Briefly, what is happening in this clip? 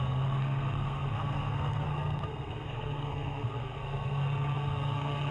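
Car engine and wind rush heard from inside the cabin at high speed.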